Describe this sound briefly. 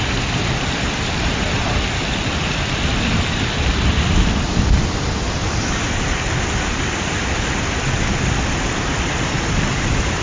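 Creek in flood at over 4800 cfs, brown water rushing and churning white over rock ledges in a steady, loud roar of whitewater.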